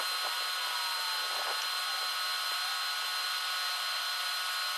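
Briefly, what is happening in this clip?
Kubota M4-071 tractor's turbo diesel held at about 2200 RPM with a steady high whine during a DPF regeneration, together with the dump trailer's hydraulic pump raising the bed.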